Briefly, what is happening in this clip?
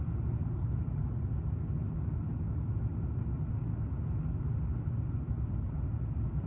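Steady low cabin rumble inside an Airbus A350-1000 on approach, from its Rolls-Royce Trent XWB engines and the airflow over the airframe, even and unbroken throughout.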